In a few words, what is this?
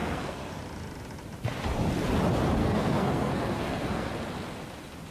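ocean waves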